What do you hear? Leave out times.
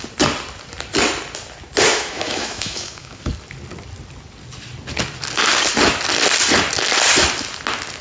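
Hands squeezing and kneading thick pink slime with small beads mixed through it, giving bursts of crackly, squelching crunching with sharp pops, in rounds separated by short lulls.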